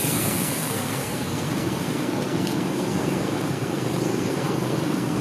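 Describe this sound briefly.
Steady low outdoor background noise.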